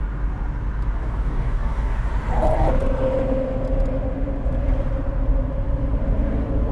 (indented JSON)
{
  "title": "Lisboa, Portugal - 25 de Abril Bridge singing with the cars",
  "date": "2014-11-01 19:58:00",
  "description": "My girlfriend driving and I am by her side recording the resonant ambient of the bridge made by the cars.\nI used the MS mic of my ZOOM H6.\nThe audio footage is RAW, only have a fade in and out.",
  "latitude": "38.69",
  "longitude": "-9.18",
  "altitude": "1",
  "timezone": "Europe/Lisbon"
}